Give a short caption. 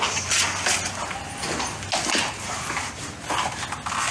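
Fabric rustling and handling noise as clothes are folded and packed into an open suitcase, with a few sharp clicks and knocks.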